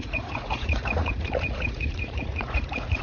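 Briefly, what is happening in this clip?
Hands digging and splashing in shallow muddy paddy water, with scattered splashes and sloshes.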